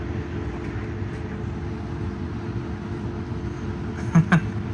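Cabin sound of a small electric self-driving minibus on the move: a steady low road rumble with a constant hum. Two short loud sounds come near the end.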